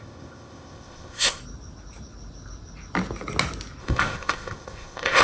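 Plastic battery cover of a KT-208 universal air conditioner remote being handled and slid back onto the remote: a brief scrape, then a series of plastic clicks and taps as it snaps shut, the loudest about five seconds in. A faint steady high-pitched whine sits underneath.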